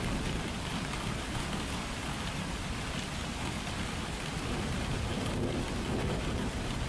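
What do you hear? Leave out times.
Steady rain falling on leaves and a wet road.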